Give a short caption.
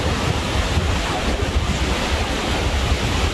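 Ocean surf washing continuously onto a shore, with wind rumbling on the microphone.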